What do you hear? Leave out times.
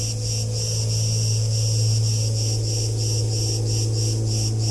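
Cicadas chirring in a loud, rapidly pulsing chorus.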